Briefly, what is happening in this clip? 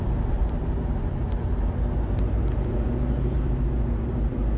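Classic car engine running as the car cruises in traffic, heard from inside the car: a steady low rumble with road and wind noise.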